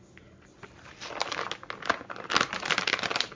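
Plastic food bags crinkling as they are handled. The crinkling starts about half a second in and goes on as a dense, irregular run of crackles.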